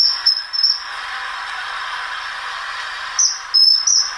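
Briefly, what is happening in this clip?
Recorded common kingfisher calls.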